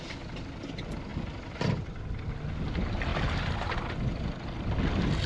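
Wind rumbling on the microphone and water washing against a small fishing boat's hull, with one sharp knock about one and a half seconds in.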